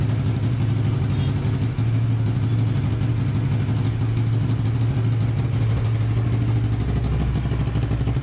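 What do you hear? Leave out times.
Kawasaki 650's parallel-twin engine running steadily at idle through a newly fitted aftermarket silencer that is only temporarily mounted on the stock header pipe.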